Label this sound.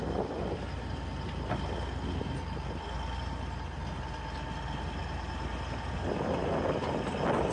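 wheel loader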